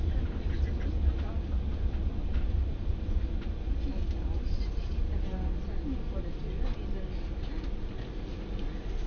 cologne, in strassenbahn, nächster halt heumarkt
in strassenbahn - haltestellenansgae und durchsage des fahrers
soundmap nrw: social ambiences/ listen to the people - in & outdoor nearfield recordings
21 January 2009